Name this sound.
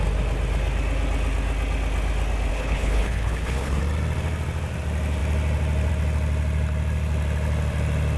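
tractor engine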